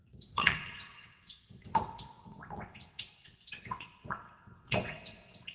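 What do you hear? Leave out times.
Water droplets falling slowly into a pool in a cave.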